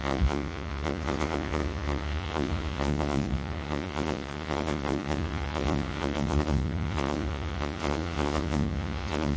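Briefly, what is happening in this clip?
Aerial firework shells bursting in a dense, continuous barrage.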